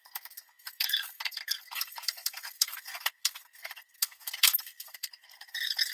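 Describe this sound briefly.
Rapid, irregular clicking and scraping of plastic PVC fittings being screwed together: a Teflon-taped threaded piece turned into a 1-inch to 3/4-inch PVC elbow clamped in a metal bench vise.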